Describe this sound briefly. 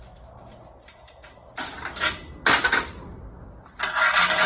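Metal parts of a Porsche 928 torque tube being handled on a steel workbench: a run of light clicks and clinks.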